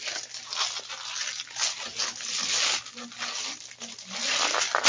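A shipping package being torn open by hand: irregular rasping tears and crinkling of the packaging, in several bursts.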